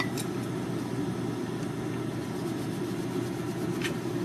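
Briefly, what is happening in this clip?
A steady low fan-like whir, with a few light clicks of chopsticks and a spatula against a square metal tamagoyaki pan as the pan is wiped with a paper towel.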